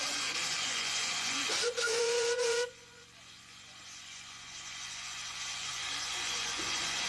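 Steam locomotive whistle sounding once for about a second, a single note rising slightly, over a steady hiss. As the whistle stops, the hiss drops away suddenly and then slowly builds back.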